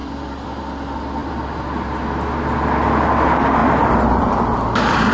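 A car driving past at road speed, its engine and tyre noise growing louder as it nears and peaking as it goes by about three and a half seconds in. Near the end the sound breaks off suddenly into another car's pass.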